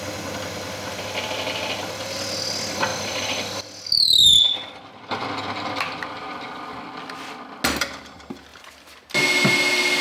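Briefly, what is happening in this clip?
Bench drill press running as the bit cuts into spalted beech.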